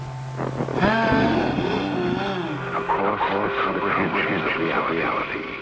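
Wordless, layered voices wailing and moaning with wavering, sliding pitch over a steady low electrical hum. The hum drops out about halfway through, and the sound turns duller as if cut to another recording.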